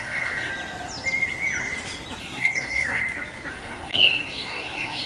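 Several wild birds calling over one another with repeated whistled and chirping notes, and a sharp high call near the end that is the loudest. A single click just after the start.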